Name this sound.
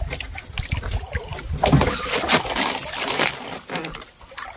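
boat water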